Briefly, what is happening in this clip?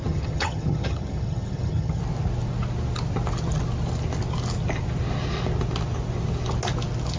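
A person chewing and biting into roast chicken at close range, with sharp wet clicks and crunches of skin and bone.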